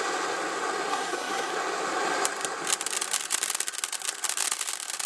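Ground fountain firework spraying sparks with a steady hiss; about two and a half seconds in it changes to rapid, dense crackling.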